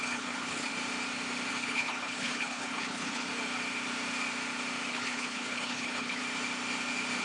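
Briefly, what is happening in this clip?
Flight-line machinery running with a steady hum and a constant high whine.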